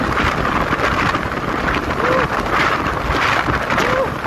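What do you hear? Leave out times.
Wind rushing over the microphone of a moving motorcycle, steady and loud, with engine and road noise underneath.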